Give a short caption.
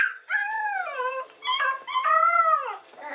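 Samoyed puppies whining and yelping.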